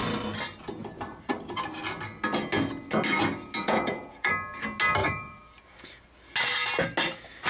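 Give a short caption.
Trane BLU furnace's sheet-metal gas burners clanking and scraping as they are pulled out of the burner compartment.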